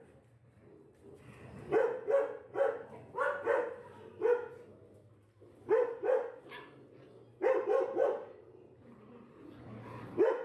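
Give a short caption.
Dalmatian puppies barking in quick clusters of short barks, repeated over and over through their rough play.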